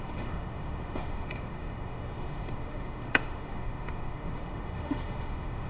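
Room tone with a steady low hum, a few faint ticks, and one sharp click about three and a half seconds in.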